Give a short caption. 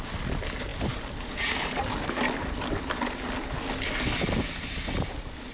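Mountain bike ridden along a dirt singletrack: wind rumbling on the microphone, with the bike rattling and clattering irregularly over the bumps.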